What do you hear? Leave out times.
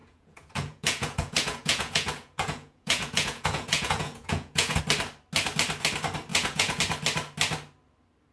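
Erika Model S portable manual typewriter being typed on.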